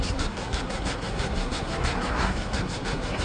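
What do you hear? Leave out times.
Fire plow.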